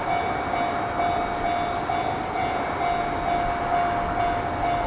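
Japanese railway level-crossing warning bell ringing steadily, a repeated ding about twice a second, sounding for an approaching freight train.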